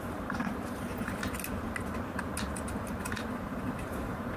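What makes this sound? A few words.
screwdriver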